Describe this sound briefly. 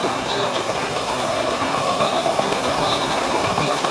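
Ride-on miniature train, a scale K-28 locomotive pulling riding cars, rolling along backyard track: a steady rushing of wheels on rail.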